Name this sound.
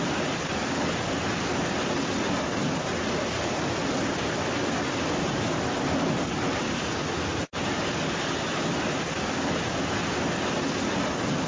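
rain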